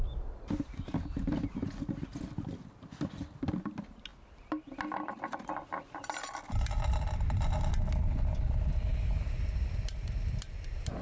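Clicks, clinks and rustles of camp gear being handled while a backpacking canister stove is set up, with wind rumbling on the microphone at the start and again from about the middle on.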